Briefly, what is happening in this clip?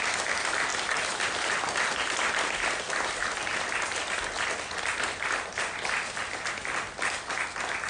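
Audience applauding.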